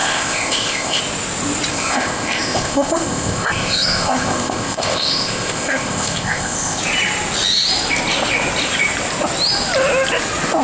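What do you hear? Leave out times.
Outdoor village ambience: scattered short bird chirps and occasional chicken clucks, with a few sharp clicks and a faint steady high-pitched tone throughout.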